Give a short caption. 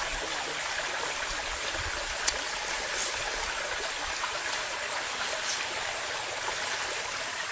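Steady rush of flowing stream water, with a few brief sounds over it.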